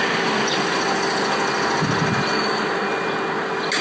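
Steady street traffic noise with a faint steady hum, a short low rumble about two seconds in, and a sharp click near the end.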